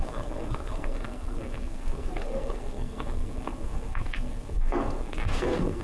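A person eating hilsa fish curry and rice with the fingers, close up: chewing with small wet mouth clicks, and a louder wet smack or slurp about four and a half seconds in.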